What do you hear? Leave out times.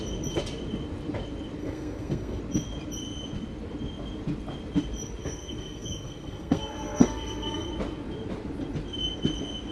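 Ranikhet Express passenger train running on the rails: a steady low rumble with scattered clicks of the wheels over rail joints, and a high wheel squeal that comes and goes.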